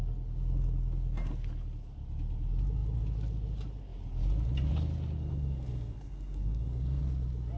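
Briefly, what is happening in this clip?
L494 Range Rover Sport engine running at low speed as the SUV crawls through a ditch, a deep, steady rumble.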